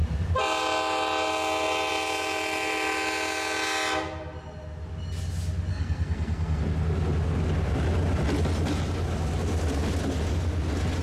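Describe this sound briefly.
Diesel locomotive's multi-tone air horn sounding the grade-crossing signal, two long blasts, a short one and a final long one, over the low drone of its engine. After the last blast, the locomotive and its passenger cars roll past with a steady rumble and the clack of wheels over the rail joints.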